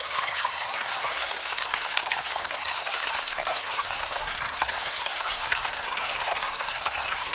Via Fossa Cieca, Massa MS, Italia - Frigido
Una registrazione in "close up" delle acque del fiume Frigido, che scorre sotto al ponte di ferro.
Massa MS, Italy, 8 August